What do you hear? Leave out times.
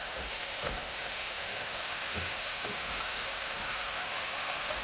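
Cubes of beef chuck sizzling in hot oil in a pot on high heat, searing and browning, with a few low knocks as the meat is stirred with a wooden spoon.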